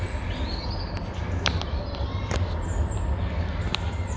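Outdoor ambience: faint bird chirps over a steady low rumble, with four sharp clicks spread through the middle.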